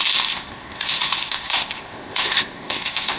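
Computer keyboard typing: clusters of quick keystrokes separated by short pauses.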